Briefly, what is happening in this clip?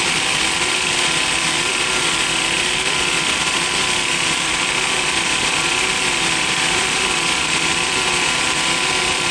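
Gunite spraying rig running steadily: engine-driven compressor and gun pneumatically blasting a cement-and-sand mix through the hose.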